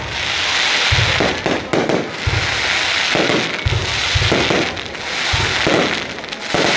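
Aerial fireworks shells launching and bursting in quick succession: sharp bangs about once or twice a second over a continuous crackling hiss.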